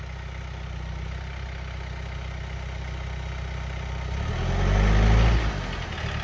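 John Deere 4044R compact utility tractor's diesel engine running steadily at low speed, then revving up for about a second near the end before dropping back.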